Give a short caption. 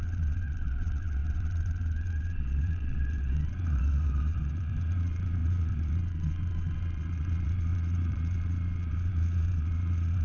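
ATV engine running under throttle while the quad ploughs through deep floodwater.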